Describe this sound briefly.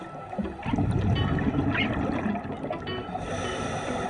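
Scuba diver exhaling through a regulator underwater.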